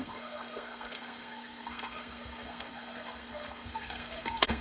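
Scattered small clicks and taps of hands working a glue bottle along a balsa trailing edge on a building board, the loudest click near the end. A faint steady hum runs underneath and stops at that click.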